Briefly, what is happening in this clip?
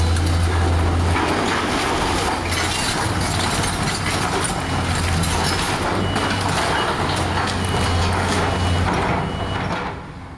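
Hydraulic excavator's diesel engine running.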